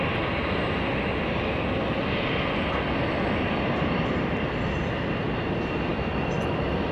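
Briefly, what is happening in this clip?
The four Honeywell LF507 turbofans of an Avro RJ100 running as the jet taxis, a steady engine rush with a faint high whine.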